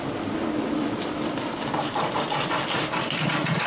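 Kitchen knife sawing through the crisp roasted skin and stuffing of a roast duck: a run of quick, quiet crackles that starts about halfway in and is loudest near the end.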